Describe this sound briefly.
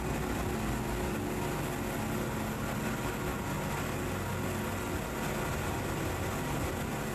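Four Suzuki 200 hp outboard motors running steadily at speed, pushing a fast passenger boat. It is a loud, unbroken engine drone made of several steady tones, over the rush of the churning wake.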